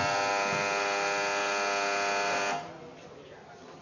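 A loud, steady electric buzz from the cremation furnace, one unchanging tone that starts abruptly and cuts off after nearly three seconds.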